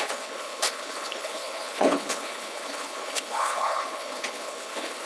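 Honeybees buzzing close past the microphone twice, with one sharp wooden knock about one and a half seconds in from the hive parts being handled, and a few faint clicks.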